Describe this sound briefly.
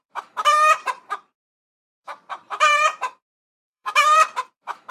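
Chickens clucking.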